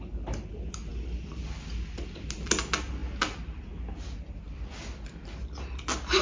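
Close eating sounds: spicy noodles slurped and chewed, with scattered small clicks and lip smacks. A short louder mouth sound comes near the end.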